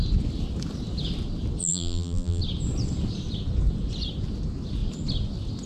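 Small wild songbirds giving short, sharp chip calls, about one or two a second, with a couple of thin high notes in between, over a steady low rumble.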